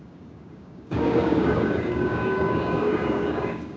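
A burst of steady, engine-like noise with a few faint steady tones, coming through a video-call participant's open microphone. It starts abruptly about a second in and fades out just before the end.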